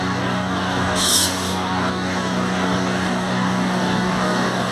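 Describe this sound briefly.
Union Pacific passenger cars rolling slowly past on the rails.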